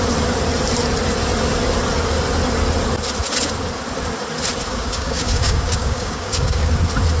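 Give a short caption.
Honey bees buzzing steadily around open hive boxes, with scattered knocks and clicks of wooden hive equipment being handled.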